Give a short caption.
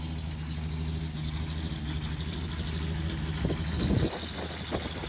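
A winch whines steadily with a slightly wavering pitch, hauling the Bedford Green Goddess fire engine up the low loader's ramp.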